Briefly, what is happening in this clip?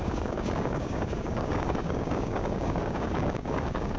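Steady rush of wind buffeting the microphone from a moving passenger train, over the train's low running rumble.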